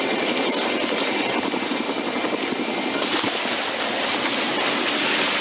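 Large helicopter's rotor and engines at close range: a loud, dense, rapid chopping with rushing noise as it banks over and crashes at low height.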